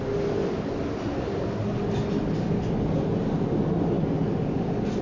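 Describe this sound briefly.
Steady rumble of hurricane wind and the ship's running machinery heard from the bridge of a gas carrier.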